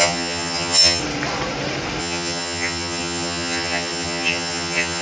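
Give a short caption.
Beignet dough rounds frying in hot oil in a frying pan, a steady low sizzle.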